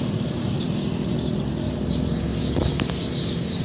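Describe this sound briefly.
A steady low hum like a motor running.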